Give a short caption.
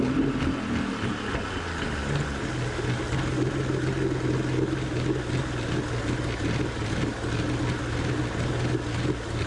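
Mercury 50 two-stroke outboard motor running on a test run, its lower unit in a water-filled tub.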